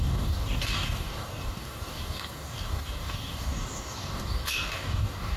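Two disc golf putts striking the chains of a disc golf basket, one about half a second in and one near the end. Each is a short, sharp metallic clash with a brief ringing tail.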